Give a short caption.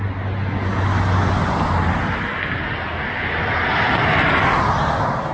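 Two vehicles passing on the road beside, one after the other, the tyre and engine noise of each swelling up and fading away.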